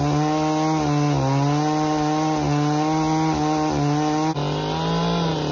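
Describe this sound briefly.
Two-stroke gas chainsaw cutting into a log at high revs.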